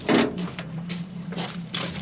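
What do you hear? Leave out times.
A-series four-cylinder engine of a Morris Minor van running with a steady low hum, starved of fuel as its tank runs dry. There are a few short knocks.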